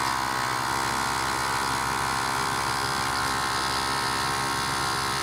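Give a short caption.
A few handling clicks over a low steady hum.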